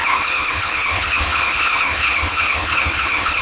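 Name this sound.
motorcycle starter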